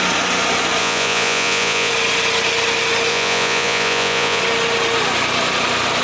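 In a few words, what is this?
motorcycle engine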